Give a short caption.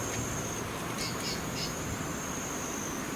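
Steady high-pitched insect trilling.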